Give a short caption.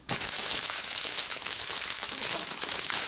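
Clear plastic LEGO parts bag crinkling as it is handled and pulled open.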